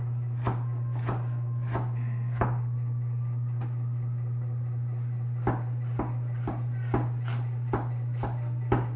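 Cleaver chopping garlic on a plastic cutting board: single chops about every two-thirds of a second, a pause of a few seconds, then a quicker run of chops from about five and a half seconds in. A steady low hum sits underneath.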